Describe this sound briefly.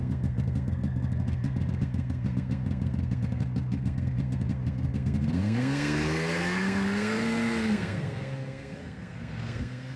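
Yamaha V Max 500 XT snowmobile's 500cc twin-cylinder two-stroke engine, just started for the season's first run, idling steadily.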